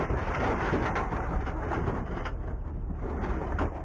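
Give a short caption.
Scrap metal being shifted and stacked in a pickup truck bed: steel frame pieces and sheet metal clanking, banging and rattling against each other in a long run of irregular knocks, with a steady low hum underneath.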